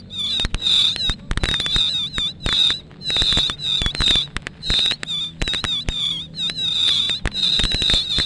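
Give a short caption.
Rapid, irregular strings of firecracker-style bangs from mock-battle pyrotechnics.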